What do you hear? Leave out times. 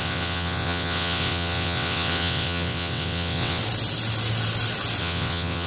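Wire-feed (MIG) welding arc crackling and sizzling steadily through one long continuous weld on heavy steel, over a steady low hum.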